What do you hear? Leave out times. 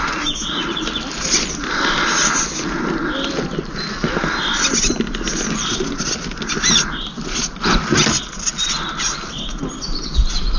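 Electric RC rock crawler working its way up rock: the motor and gears whine in short stop-and-go spurts while the tyres scrabble, click and knock on stone and loose grit.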